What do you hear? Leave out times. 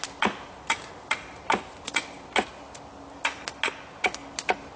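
A hatchet chopping a wooden pole on a chopping stump.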